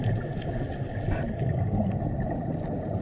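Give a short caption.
Steady, muffled low rumble of water moving around a GoPro in its underwater housing.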